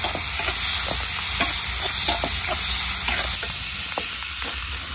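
Onions and tomatoes sizzling in hot oil in a cooking pan, with irregular clicks and scrapes of a spoon against the pan as they are stirred.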